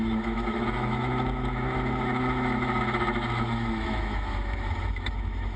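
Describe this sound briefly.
Race car engine heard from inside the caged cockpit, its pitch climbing and falling again and again as it accelerates and lifts through corners. Underneath is a steady rush of road and wind noise.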